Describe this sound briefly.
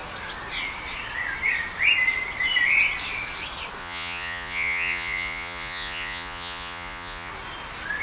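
Garden birds chirping and singing in overlapping bouts, with brief lulls, over a steady background hiss.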